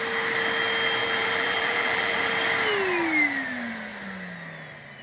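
Vacuum cleaner serving as the suction source for a Lego vacuum engine, running with a steady whine. About two and a half seconds in it is switched off and the whine falls in pitch as the motor spins down. A brief knock comes partway through the wind-down.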